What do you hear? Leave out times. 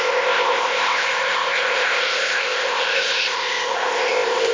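Several open-wheel racing cars' engines at high revs, overlapping as the cars pass through a corner. Their pitches rise and fall with gear changes and as each car goes by.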